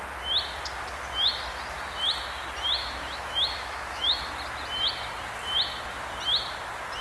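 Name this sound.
bird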